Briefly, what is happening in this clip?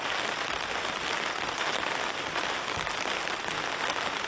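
Rain falling steadily on a camping tarp.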